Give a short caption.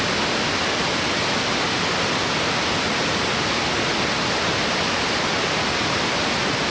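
Fukuroda Falls, a wide tiered waterfall about 120 m high, pouring steadily: an even, unbroken rush of falling water at a constant level.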